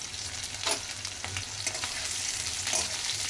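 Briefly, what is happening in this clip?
Chopped onion, with green chilli, garlic and cumin seeds, sizzling in hot mustard oil in a kadhai, stirred with a metal spatula that scrapes and clicks against the pan now and then.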